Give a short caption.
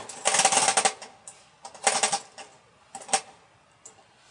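Clicks, knocks and metallic rattles from working the controls of a round kerosene heater.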